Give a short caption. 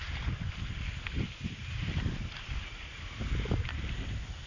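Gusty wind buffeting the microphone, heavy in the low end and rising and falling, over the swish of cross-country skis gliding on packed snow with scattered short pole plants.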